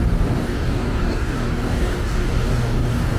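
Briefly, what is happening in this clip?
City street traffic noise: a steady low engine rumble and hum from passing and idling vehicles.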